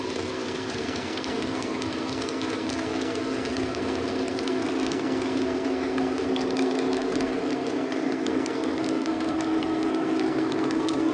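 Model container wagons rolling past, their wheels clicking on the track, over the steady drone of a Class 66 diesel engine played by the locomotive's DCC sound decoder. The sound grows a little louder near the end.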